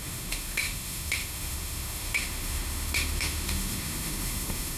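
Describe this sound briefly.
Chopped shallots sizzling in a little oil in a flat pan.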